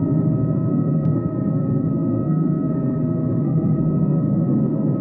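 Helicopter turbine and rotor noise heard from inside the cabin: a steady, dense rumble with a constant whine over it.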